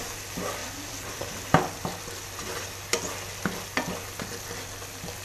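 Minced chicken sizzling in a thin ketchup, soy sauce and vinegar sauce in a non-stick pan, stirred with a plastic spoon. The spoon knocks and scrapes against the pan several times over a steady sizzle, the loudest knock a little under two seconds in.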